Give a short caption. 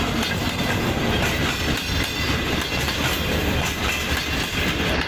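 Diesel locomotive hauling a passenger train passes close by.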